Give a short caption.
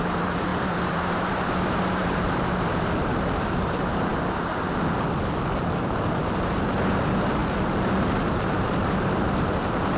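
Multiplex FunCub RC plane's electric motor and propeller running steadily in flight, heard from a camera on the plane under loud wind rush.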